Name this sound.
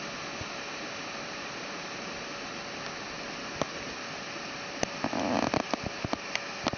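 waterfall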